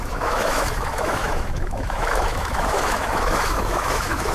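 Water sloshing and splashing as a stalled, flooded vehicle is pushed through a water crossing, heard as a steady rush over a low rumble.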